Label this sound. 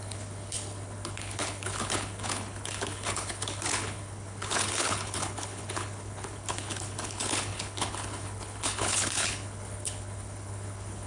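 marker pens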